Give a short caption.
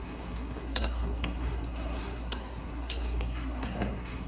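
A metal spoon clinking and scraping against ceramic bowls while a man eats, in scattered sharp clicks several times over, with mouth noises of eating.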